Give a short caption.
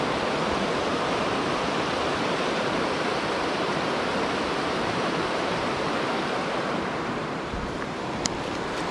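Steady rush of a mountain stream's flowing water.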